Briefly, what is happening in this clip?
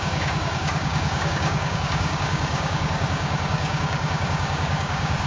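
Four-wheeler (ATV) engine idling steadily.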